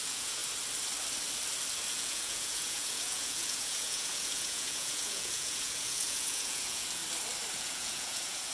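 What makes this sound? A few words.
waterfall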